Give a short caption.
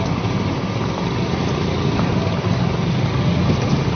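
Gathiya deep-frying in a wide pan of hot oil, sizzling and crackling steadily.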